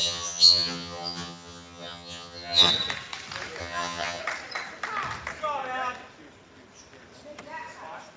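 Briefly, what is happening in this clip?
A basketball bouncing repeatedly on a hardwood gym floor during live play.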